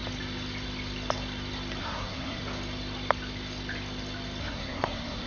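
Aquarium water and equipment: a steady low hum with water trickling, and three sharp drip-like plinks about two seconds apart.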